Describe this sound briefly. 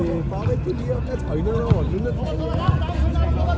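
Basketball bouncing and being dribbled on an outdoor concrete court, with repeated sharp knocks, under steady shouting and chatter from players and spectators.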